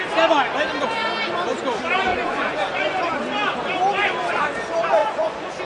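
Boxing arena crowd shouting and yelling, many voices overlapping at once.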